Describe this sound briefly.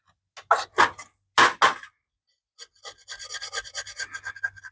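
Hand pick and scraper working caked grime off a sheet-metal heat shield: clusters of short, quick scraping strokes with brief pauses between them.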